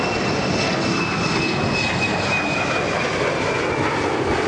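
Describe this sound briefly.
Embraer E190 jet's two General Electric CF34-10E turbofans at takeoff thrust as it climbs out.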